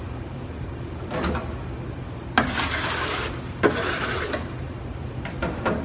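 Rough scraping and rubbing strokes at the mouth of a bagel oven as the baker works its deck. Two of them open with a sharp knock, the longest lasting about a second, over a steady low hum.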